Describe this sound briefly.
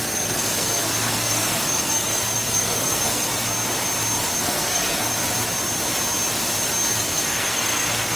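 Steady machinery noise on a factory floor, with a constant high-pitched whine and a low hum beneath.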